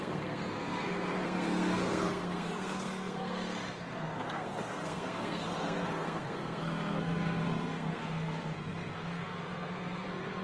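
Short-track stock cars racing on the oval, their engines running hard at speed, the engine note swelling and fading as cars go by.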